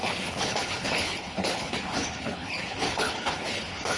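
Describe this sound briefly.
Passenger train coaches rolling past close by, with a steady rumble and a continual irregular clatter of wheel clicks over the rail joints.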